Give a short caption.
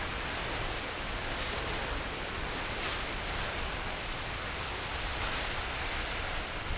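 Castle Geyser erupting: its column of boiling water and steam gushing from the sinter cone as a steady, loud rushing noise.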